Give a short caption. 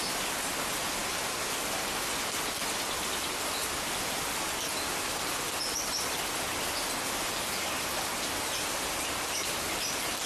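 Steady heavy rain falling on a clear roof panel and the garden around it. A few short, high bird chirps come through it.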